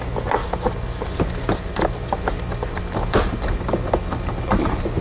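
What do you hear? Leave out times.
Plastic clicks, taps and rustling as hands work a C5 Corvette sun visor and its wiring into the headliner mount: a scatter of sharp clicks, about seven, over a low steady hum.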